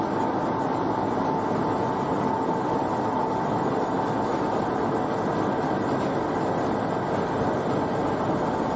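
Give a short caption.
Rice husk briquette plant machinery running steadily.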